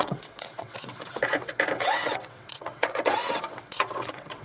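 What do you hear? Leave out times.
DeWalt 18V cordless drill-driver running in short bursts that rise and fall in pitch as it backs out the screws holding the RV microwave and its trim.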